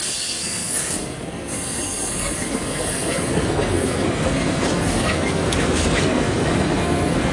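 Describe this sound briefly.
CSX freight train of autorack cars passing close by.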